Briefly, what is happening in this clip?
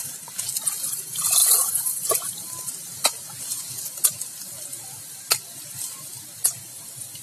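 A hand splashing in the shallow muddy water of an eel hole.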